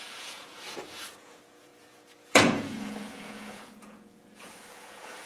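A cloth rubbing over a brake disc, then one sharp metallic knock about two and a half seconds in that rings on for about a second and a half before dying away.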